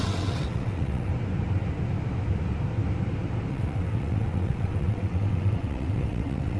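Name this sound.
water spray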